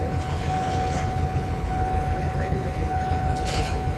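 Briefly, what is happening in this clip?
Car engine idling, a steady low rumble heard from inside the cabin, with a thin steady whine throughout.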